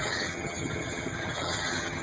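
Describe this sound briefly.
Foam pre-wrap being unrolled and wound around a lower leg ahead of ankle taping.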